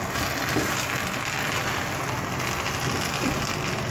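Food sizzling steadily in a hot pan, with a fine crackle.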